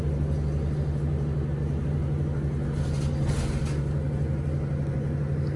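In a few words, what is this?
bus engine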